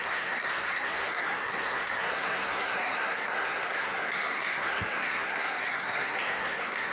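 Spectators in a sports hall applauding a won point, a steady patter of clapping that eases slightly near the end.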